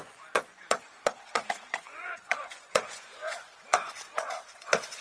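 Sword fight with steel swords striking a wooden heater shield and each other: a quick, irregular run of about ten sharp knocks and clashes.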